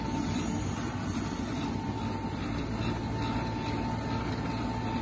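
Electric dough sheeter running steadily as its rollers press a folded sheet of dough, a constant motor hum with a faint high whine.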